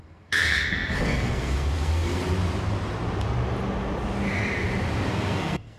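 City traffic noise: a steady rumble of engines under a wash of road noise, starting abruptly about half a second in and cutting off sharply at the end.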